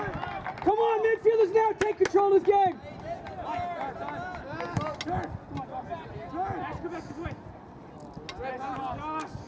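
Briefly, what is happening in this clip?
Several people shouting at once.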